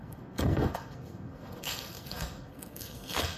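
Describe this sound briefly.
A handful of short tearing and crackling noises.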